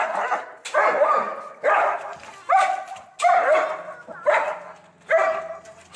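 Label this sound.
dog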